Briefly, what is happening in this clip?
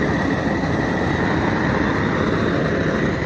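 Hand-held gas torch burning steadily as its flame is played over the wood to char the surface.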